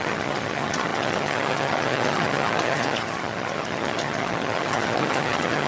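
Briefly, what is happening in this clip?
Heavy rain falling steadily, with scattered sharp drop ticks. The level shifts abruptly a few times.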